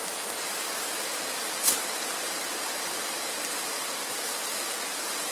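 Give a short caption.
Kirowa Woda mountain stream rushing over a stony bed: a steady, even hiss of running water. A few brief sharp clicks stand out.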